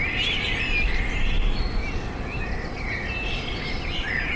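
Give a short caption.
Many small birds chirping and chattering at once, a dense, continuous chorus of short high calls over a low background rumble.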